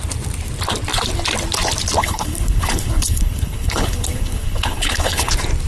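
Plastic bottle float slapping and splashing on the pond surface, with repeated short splashes and drips, as a hooked fish tugs at the line and jerks the bottle upright.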